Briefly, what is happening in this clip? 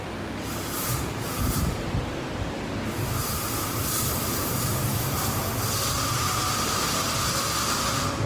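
Hissing from dental treatment equipment: three short bursts.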